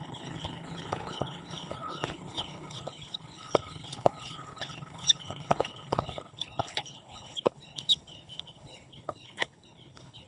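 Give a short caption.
Small birds chirping repeatedly in the background, with scattered sharp clicks and taps of close handling as fishing line is pulled in by hand.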